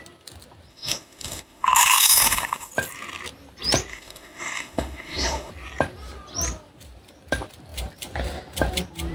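Close-up chewing of raw green leaves: wet crunching, mouth clicks and smacks coming irregularly. A loud, brief burst about one and a half seconds in is the loudest sound.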